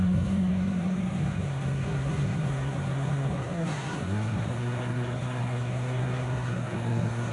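Kubota combine harvester's diesel engine running steadily under load in a muddy rice paddy. About halfway through, the engine note dips briefly and then settles at a slightly lower pitch.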